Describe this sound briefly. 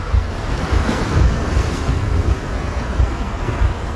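Sea surf washing over a rocky shoreline revetment.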